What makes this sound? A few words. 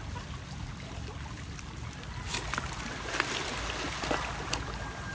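waves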